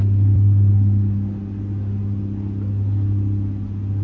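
Steady low electrical hum in the broadcast audio feed, with a faint high-pitched whine above it.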